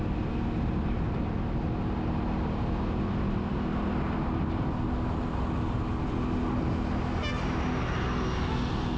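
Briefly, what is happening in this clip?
A vehicle's engine and road noise run steadily while travelling along a busy road.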